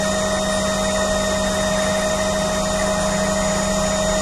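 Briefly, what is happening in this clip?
Bell 505 helicopter's cockpit noise during a hover taxi: a faint, steady hum with a few fixed whining tones that neither rise nor fall.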